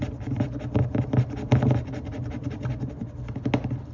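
A coin scratching off the coating on a paper scratch-off card: rapid, repeated short scraping strokes that thin out near the end.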